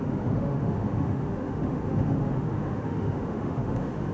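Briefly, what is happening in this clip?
Cabin noise of a 2007 Mercedes C220 CDI (W204) cruising at about 80 km/h in sixth gear: a steady low hum of its four-cylinder diesel and the tyres on the road.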